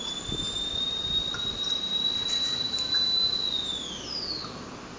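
A high whistling tone that glides up, holds steady for about four seconds, then slides down and stops near the end, over a steady background hiss.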